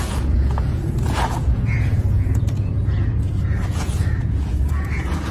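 Dry, gritty, crumbly dirt crunching and pattering as hands dig into it and let handfuls fall back onto the heap, in several short gritty spills, the loudest right at the start, over a steady low rumble.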